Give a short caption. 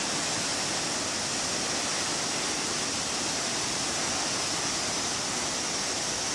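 A waterfall swollen by flood water pouring heavily, a loud, steady, unbroken rush of falling water and spray.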